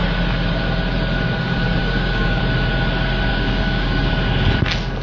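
Steady hum and hiss with a faint high whine, broken by two sharp clicks near the end.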